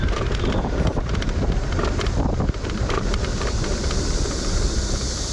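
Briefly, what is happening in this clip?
Car driving through city traffic: steady road and engine rumble with wind buffeting the microphone.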